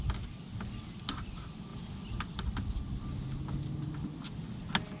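Light clicks and taps of a plastic licence plate bracket being handled and pressed against a car's front bumper, with one sharper click about five seconds in, over a steady low rumble.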